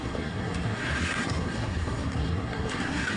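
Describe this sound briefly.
Carving knife cutting into a basswood bowl blank.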